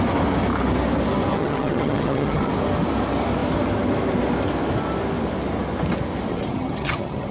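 Boeing 777-300ER cabin during boarding: a steady rushing hum of the cabin air system, with a few sharp clicks and knocks near the end.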